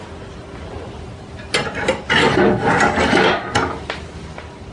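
A quick run of clicks, knocks and scrapes from a cast-iron multi-fuel stove being handled, starting a little under two seconds in and lasting about two seconds.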